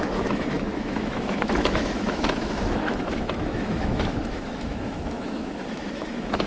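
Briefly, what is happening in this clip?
Electric mountain bike rolling along a dirt forest trail: steady tyre noise with constant rattling and clicking from the bike over the rough ground, and a low rumble.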